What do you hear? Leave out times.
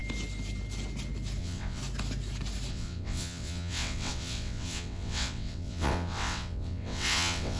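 Hands rounding pizza dough into balls on a wooden board: faint rubbing of dough against the wood.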